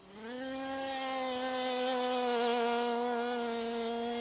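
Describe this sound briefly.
Four 85cc speedway motorcycles starting a heat and racing.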